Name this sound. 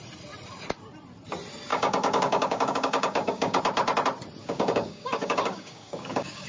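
power tool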